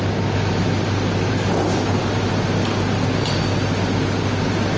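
Steady low hum of machinery and ventilation. About one and a half seconds in there is a short rush of noise, and about a second later a single sharp click.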